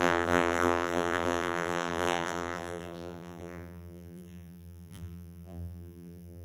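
Congregation applauding, the clapping dying away about three and a half seconds in. Then a quiet room with a steady low hum and a single click.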